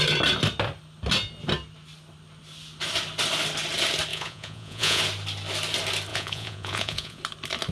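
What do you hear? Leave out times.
Metal spoon stirring soup in an aluminium cooking pot: a string of sharp clinks and knocks of spoon on pot and lid, over a steady low hum.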